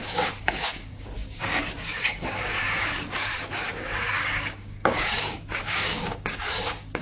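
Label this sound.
hand plane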